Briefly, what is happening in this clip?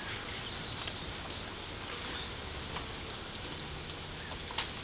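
Insect chorus: a steady, unbroken high-pitched chirring.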